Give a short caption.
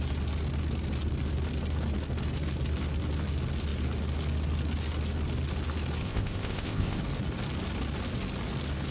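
Low, quiet hum inside a moving car.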